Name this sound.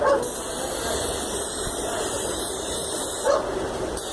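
dog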